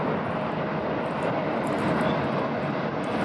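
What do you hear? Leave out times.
Jet airliner's engines heard as a steady rush of noise, with small swells in loudness, as an arriving plane comes in to land.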